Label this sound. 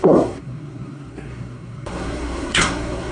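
computer keyboard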